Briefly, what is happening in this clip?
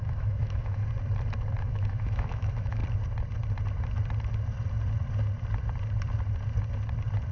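Bicycle rolling over a loose gravel road: a steady, deep rumble of tyres on gravel, peppered with small clicks and rattles from stones and the bike.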